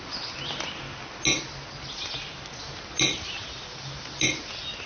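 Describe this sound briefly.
Knife slicing a peeled banana on a ceramic plate.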